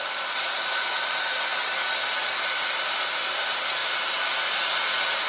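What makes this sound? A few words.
hair dryer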